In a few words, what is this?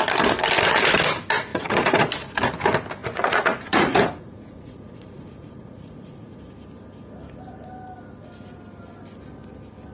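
plastic bag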